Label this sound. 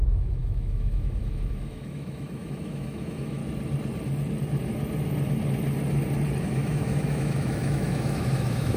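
engine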